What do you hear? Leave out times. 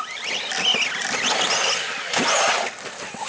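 Arrma Senton 3S BLX RC short course truck driving. Its brushless motor and gears whine up and down repeatedly as the throttle is worked, with frequent clicks and knocks as it bounces over rough ground.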